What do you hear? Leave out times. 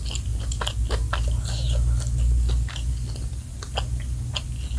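Close-miked chewing and biting of spicy smashed fried chicken (ayam geprek), with many small wet mouth clicks and crunches as meat is pulled off the bone by hand and eaten.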